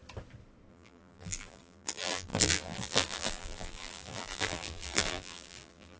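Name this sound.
card box wrapper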